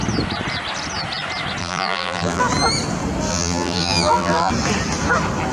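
A flock of bar-headed geese calling: a dense chatter of many small, high calls. About two and a half seconds in it changes abruptly to louder, lower honks from nearer birds, one every half second or so.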